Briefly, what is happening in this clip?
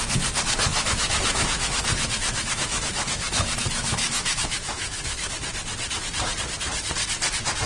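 Acetone-soaked cloth rag scrubbed back and forth in quick, even strokes over a flat anodized aluminium sheet on paper towels, rubbing off the varnish resist.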